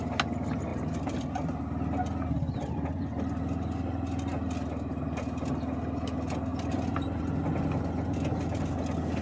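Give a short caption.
A vehicle engine running steadily, heard from aboard while riding, with a constant low hum and occasional knocks and rattles.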